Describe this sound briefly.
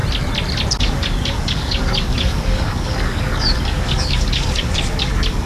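Wild birds calling outdoors: rapid runs of repeated high chirps and short whistled notes keep coming throughout, over a steady low background rumble.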